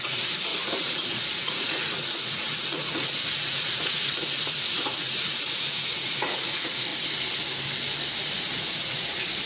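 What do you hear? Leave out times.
Pork frying in hot oil with onions in an aluminium wok: a steady sizzle with a few spatula scrapes.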